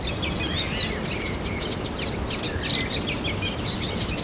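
Wild songbirds singing: quick, high chirping and twittering notes, over a faint low outdoor background noise.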